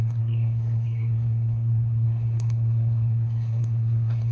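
A steady low hum, with faint ticks and scrapes as a utility knife cuts tape on a PVC feed tube. A sharper click comes near the end.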